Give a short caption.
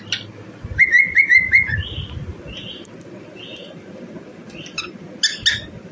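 A cockatiel whistling and chirping: scattered whistled notes and short trills.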